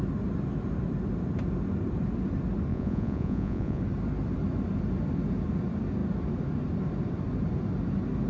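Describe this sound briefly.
Steady cabin noise inside an Airbus A330-200 airliner in cruise: an even low roar of airflow and its Rolls-Royce Trent 700 engines.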